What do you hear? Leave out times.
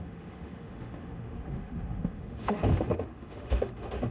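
Wind noise on the microphone.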